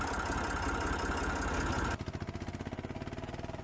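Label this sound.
engine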